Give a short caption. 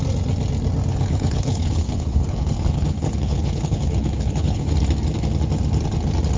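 Mud bog vehicle's engine running steadily at low revs in the mud pit.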